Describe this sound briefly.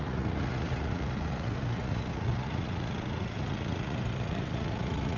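Honda portable generator running with a steady, even engine hum, under load from a window air conditioner.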